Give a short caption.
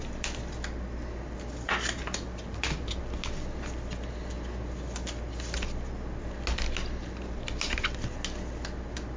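Football trading cards being handled: scattered light clicks and snaps as cards are flipped and sorted.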